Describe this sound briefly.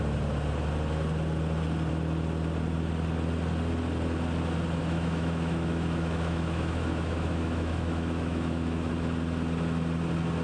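Cabin drone of a Cessna 310's twin piston engines and propellers in flight: a loud, steady low hum with several stacked tones.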